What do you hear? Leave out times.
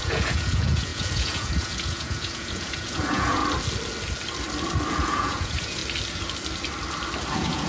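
Water jetting from a garden hose and splashing onto a cow's hind leg and the wet concrete floor: a steady spray washing the leg.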